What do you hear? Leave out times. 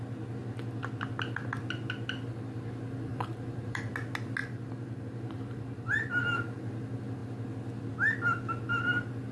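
Cockatiel whistling in short repeated phrases.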